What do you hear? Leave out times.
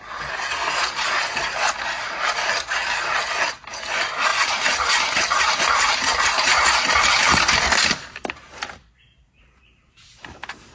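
A hard plastic toy figure scraping and rattling as it is run round a plastic loop playset by hand.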